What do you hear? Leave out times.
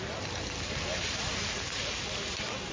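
Indistinct chatter of onlookers' voices over wind rumbling on the microphone.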